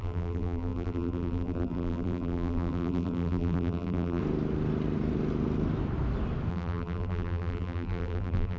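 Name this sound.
engine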